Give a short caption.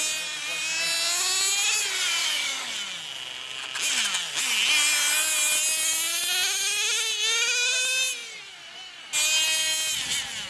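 Radio-controlled model motorcycles racing, their small high-revving motors whining in pitch that climbs and falls over and over as the throttle opens and closes. At times more than one bike is heard at once.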